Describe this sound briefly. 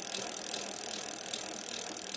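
Bicycle making a rapid, even ticking over a steady hiss.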